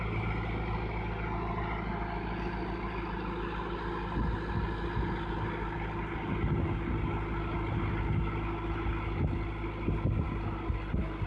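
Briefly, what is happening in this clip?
Tractor engine running steadily, driving the hydraulic crane boom of a pole erection machine as it hoists a concrete pole on a chain.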